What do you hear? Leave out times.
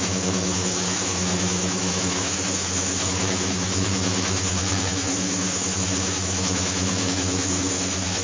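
Ultrasonic tank running with its liquid circulation on: a steady electrical hum of several evenly spaced tones under a high hiss, with water churning at the circulation outlet.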